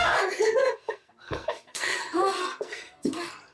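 A woman's loud high-pitched shriek during a playful scuffle, a short thud about half a second in, then bursts of breathy laughter.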